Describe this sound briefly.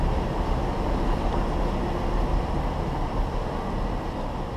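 A 4x4 driving along a dirt track: a steady, rough low rumble of the moving vehicle and wind over a microphone mounted outside on the hood.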